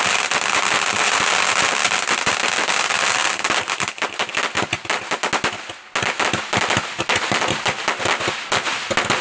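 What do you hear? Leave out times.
Magnus 'Didn't See That Coming!' 130-shot firework cake (M1652) burning.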